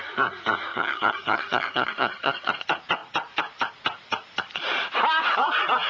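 A man laughing in a long run of short, rhythmic "ha" pulses, about four or five a second: a deliberate, put-on laugh.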